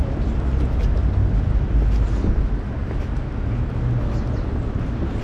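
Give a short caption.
Steady city street ambience, mostly a low rumble of traffic.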